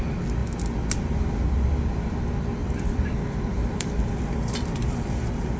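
Light clicks and snaps of snow pea vines being handled as pods are picked, a few sharp ticks scattered over a steady low rumble.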